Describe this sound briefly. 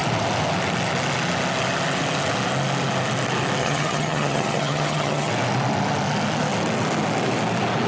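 Several demolition derby cars' engines running and revving hard together, loud and continuous.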